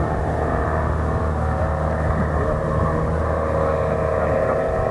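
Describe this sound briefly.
A paramotor engine running steadily, a continuous even drone.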